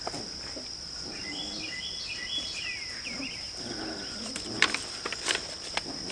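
Outdoor ambience: a steady high-pitched insect drone with a few bird chirps, and some light clicks and rustles of handling in the last couple of seconds.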